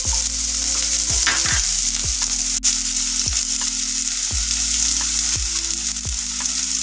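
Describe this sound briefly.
Diced potato, onion and green chilli sizzling steadily in hot oil in a frying pan, with the scrape of a spatula stirring them around.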